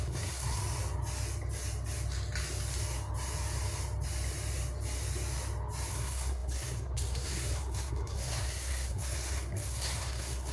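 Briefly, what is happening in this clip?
Aerosol spray paint can hissing in passes, broken by many brief pauses, as a covering coat is laid on. Under it, a paint-fume extraction fan hums steadily.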